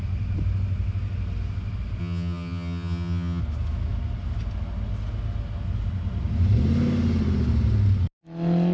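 Off-road 4x4 engine running steadily, then revving up about six and a half seconds in. After a brief dropout, an engine holds a higher, steady pitch.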